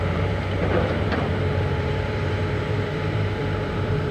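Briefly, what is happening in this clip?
Komatsu PC360LC excavator's diesel engine running steadily as its demolition grapple works brick rubble.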